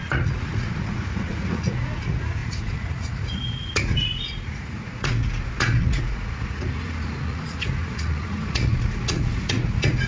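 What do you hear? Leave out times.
Knife and cleaver cutting a large rohu fish on a wooden log chopping block: irregular sharp chops, scrapes and knocks against the fish and the wood.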